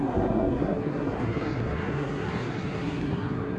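McDonnell Douglas MD-11 trijet's engines at climb power just after takeoff: a steady, broad jet roar as the aircraft climbs away.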